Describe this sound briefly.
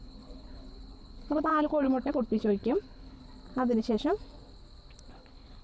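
Cricket chirping in a steady high trill, heard throughout under a voice speaking in short phrases.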